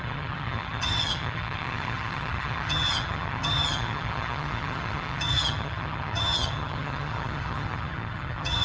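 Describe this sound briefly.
Blue jay calling.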